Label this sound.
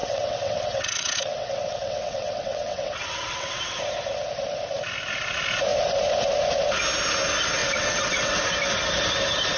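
toy excavator motor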